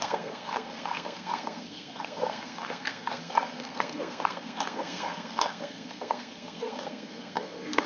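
Yellow plastic spatula stirring foaming soap and glue in an enamel bowl, with many small irregular clicks and crackles.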